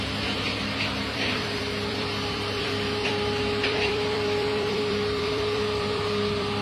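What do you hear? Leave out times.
Asphalt paver and the dump truck feeding it running at a steady, even drone, with a constant whine over the engine hum and a few faint clicks.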